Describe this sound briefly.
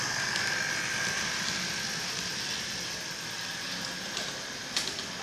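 Hornby Class 50 OO-gauge model diesel running along layout track: a steady motor whine over a rolling wheel rumble, with a few light clicks along the way.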